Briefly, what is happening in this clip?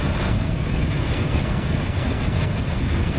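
Motorcycle running at a steady road speed, its engine blended with heavy wind noise on the microphone.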